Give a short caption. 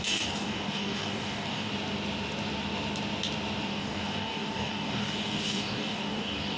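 A few sharp clinks of kitchenware being handled.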